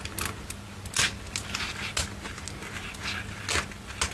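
Plastic quadruped-robot leg parts and servo wires being handled and clipped together: a few faint clicks and rustles, the sharpest about a second in, with others around two seconds and near four.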